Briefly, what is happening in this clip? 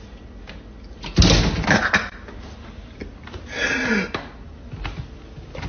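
Glass storm door banged and rattled.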